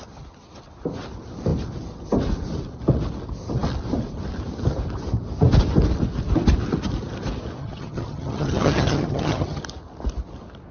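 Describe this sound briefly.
Muffled rubbing, bumping and rustling on a phone's microphone as it is carried with its lens covered, with faint muffled voices now and then.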